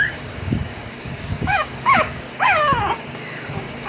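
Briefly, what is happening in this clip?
Puppy whimpering.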